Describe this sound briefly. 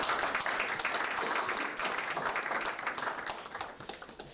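Audience applauding.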